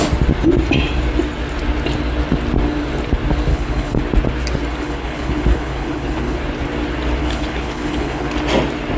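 Kitchen handling sounds: scattered light knocks and clicks with soft wet squishing, over a low steady hum.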